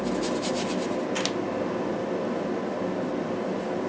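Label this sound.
pastel pencil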